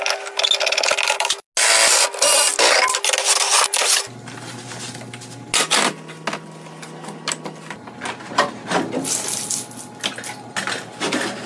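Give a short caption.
Hand-tool work on water heater plumbing fittings: clicks, knocks and clatter of a wrench and metal fittings.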